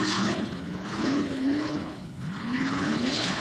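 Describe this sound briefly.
Two tough trucks' engines revving hard as they race through a dirt course.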